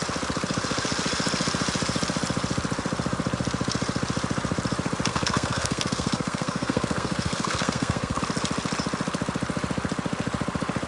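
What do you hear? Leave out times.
Small engine-driven water pump running steadily, with water rushing through the high banker and a few brief knocks.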